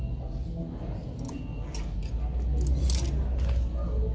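Clothes on hangers being moved along a shop rack: a few light metallic clicks and scrapes of the hangers about two to three and a half seconds in, with fabric rustling and low handling rumble on the phone's microphone.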